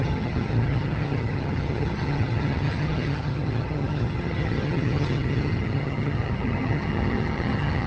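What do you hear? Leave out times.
Passenger train coach running at speed: a steady rumble of wheels on rails.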